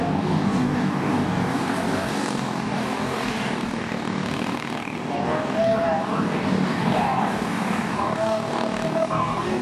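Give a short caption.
Several champ kart engines racing together at speed, a steady buzzing drone that wavers up and down in pitch as the karts go through the turns and pass.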